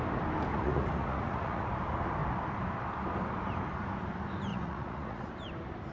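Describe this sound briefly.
Steady low rumble of road traffic crossing the concrete highway bridge overhead, with a few faint high bird chirps.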